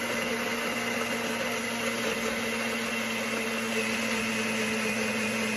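Compact personal blender running steadily under hand pressure, its motor whirring at a constant pitch as it crushes ice and grenadine syrup into a thick red slush.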